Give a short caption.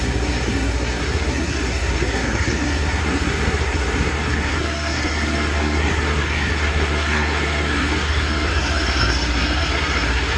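Loram rail grinding train running on the track.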